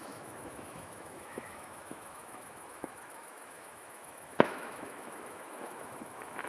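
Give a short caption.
Aerial firework shells bursting: about ten sharp bangs at irregular intervals, each trailing off briefly.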